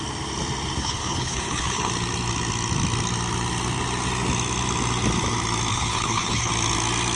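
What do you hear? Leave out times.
Kubota M6040SU tractor's diesel engine running steadily as the tractor works through a flooded paddy, growing louder as it comes closer.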